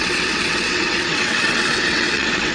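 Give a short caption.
Electric mini food chopper running steadily under hand pressure, its blades grinding tomatoes, green chillies, garlic and onion into a thick chutney with no water added.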